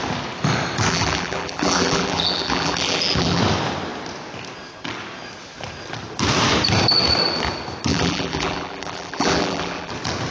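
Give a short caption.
Basketballs bouncing and thudding on a hardwood gym floor, each hit echoing in the hall, with several short high sneaker squeaks and running footsteps.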